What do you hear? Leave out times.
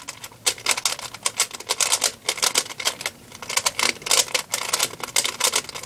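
Plastic 3x3 Rubik's cube being turned quickly by hand: runs of fast, irregular clicks and clacks from the layers snapping round, with short pauses between. The cube is being scrambled before a timed solve.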